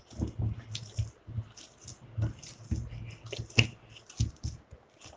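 Hands kneading soft wheat-flour dough greased with ghee in a glass bowl, an irregular run of wet squelches and soft thumps with a few sharp clicks.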